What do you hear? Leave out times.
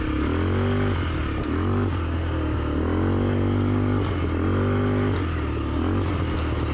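ATV engines running, their pitch rising and falling again and again as the throttle is opened and closed, over a steady low engine drone.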